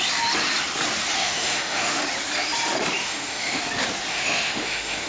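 Electric radio-controlled short-course trucks racing: a steady hiss of motors, gears and tyres, with faint whines that rise and fall as the trucks speed up and slow down.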